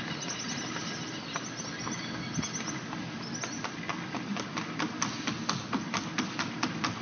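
Horse's hooves clip-clopping in a quick, even rhythm. The footfalls turn sharp and distinct about halfway through, as the horse steps onto a concrete bridge deck.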